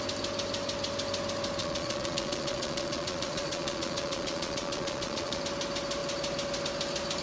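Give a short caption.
Richpeace multi-needle quilting machine stitching at 400 rpm: a rapid, even clatter of the needle bar, with a steady hum underneath.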